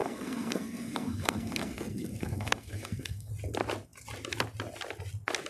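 Rustling with irregular crackling clicks over a faint low hum.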